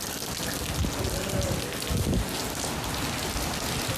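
Rain falling on a wet stone street, with many small drop hits. Two dull low thumps come about one and two seconds in.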